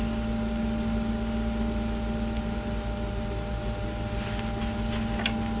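A steady electrical hum over a low rumble, with a few faint light clicks of small metal tools being handled about four and a half to five and a half seconds in.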